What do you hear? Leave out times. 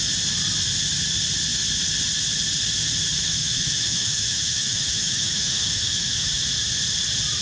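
Steady, loud chorus of insects droning without a break.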